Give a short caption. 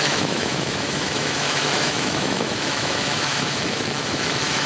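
Steady hum of a camera drone's motors and propellers, an even drone with a constant hiss over it.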